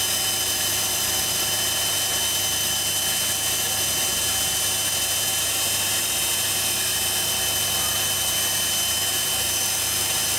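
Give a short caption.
Charnwood benchtop wood lathe running steadily at speed, spinning a pen blank, its motor giving a constant whine with a low hum underneath.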